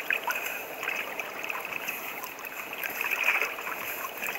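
Water lapping and trickling against a kayak's hull, with a few faint clicks of fishing tackle being handled.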